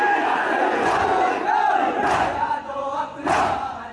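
Crowd of mourners performing matam: many hands striking chests together in unison, three strikes about 1.2 seconds apart, with men's voices chanting a noha between the strikes.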